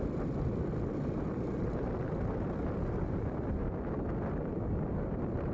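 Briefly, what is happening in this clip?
Steady ride noise from a moving vehicle: a vehicle engine running under a continuous rush of wind across the microphone, with no change in pace.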